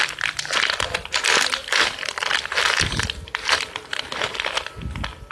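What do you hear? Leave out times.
Clear plastic packaging bag crinkling and crackling in irregular bursts as the banana squishy inside it is squeezed and turned in the hands. A few low thumps.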